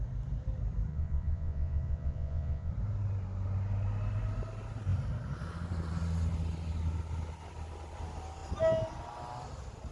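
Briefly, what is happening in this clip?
Class 60 diesel locomotive hauling a loaded steel train.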